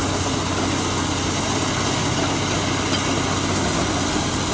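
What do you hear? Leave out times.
Komatsu D85EX crawler dozer's six-cylinder diesel running steadily under load as it pushes rock and soil, with clanking steel tracks and scattered knocks of rock against the blade.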